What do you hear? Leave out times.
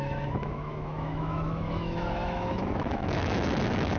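1992 Eunos Roadster's B6ZE 1.6-litre four-cylinder engine revving hard while drifting, with tyres skidding, heard from inside the open-windowed cabin.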